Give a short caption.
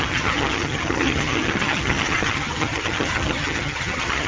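Mountain bike riding over a dirt and sand track: a steady rushing of tyres and wind on the microphone, with a low rumble and a few sharp louder knocks scattered through.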